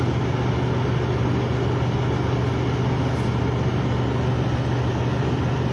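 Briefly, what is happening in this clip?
Steady low drone of idling semi trucks.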